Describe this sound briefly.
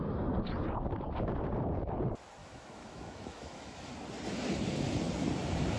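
Seawater sloshing and splashing around a camera held at the surface, with wind on the microphone.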